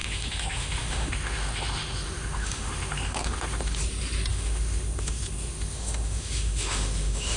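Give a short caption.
Steady low rumble with a faint steady hum, from a small fishing boat sitting on a river.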